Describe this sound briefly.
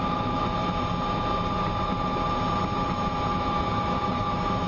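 Bell 206 JetRanger helicopter running on the ground, its Allison 250 turboshaft engine giving a steady high whine over the beat and rumble of the turning main rotor.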